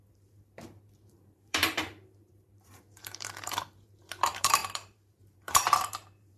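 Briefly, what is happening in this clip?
Ice cubes tipped from a steel bowl into glass tumblers, clattering and clinking against the glass and the metal.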